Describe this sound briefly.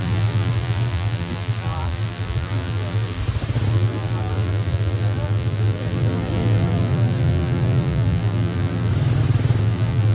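A small engine running steadily with a low, even hum, with no rise or fall in pitch.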